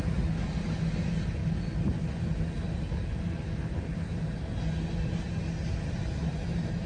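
Diesel freight locomotive running: a steady low rumble with a steady engine hum.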